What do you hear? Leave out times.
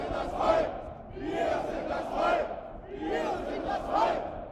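Marching crowd.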